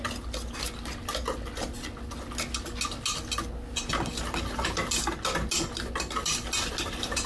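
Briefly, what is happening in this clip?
Wire whisk clinking and scraping against a stainless steel bowl as instant pudding mix is whisked into milk.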